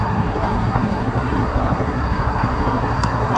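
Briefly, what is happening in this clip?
Honda Navi scooter's small single-cylinder engine running under way in city traffic, its note rising and falling with speed over steady road noise.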